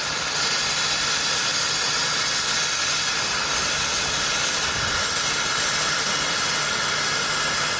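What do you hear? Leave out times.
Radio-controlled scale Alouette II helicopter hovering and flying low.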